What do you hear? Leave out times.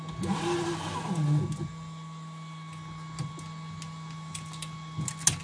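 A 3D printer running, with a steady mechanical hum.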